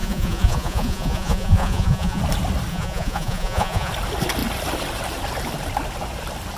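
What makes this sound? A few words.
thunder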